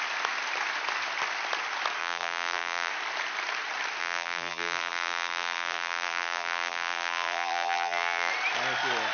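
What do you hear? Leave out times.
Standing ovation from a large audience.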